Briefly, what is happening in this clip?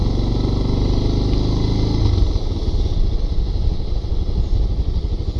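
Suzuki DR650's single-cylinder four-stroke engine running at low road speed, its pitch rising and falling a few times as the throttle opens and closes.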